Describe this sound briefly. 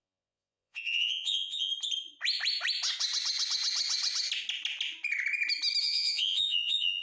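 Green leafbird (cucak ijo) singing loudly. Its phrases mix quick high chirps and sliding whistled notes with long, fast, rattling trills, and short silent gaps fall between them.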